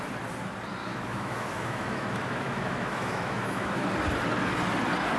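Steady road traffic noise coming in from the street, slowly growing louder, with a low hum underneath.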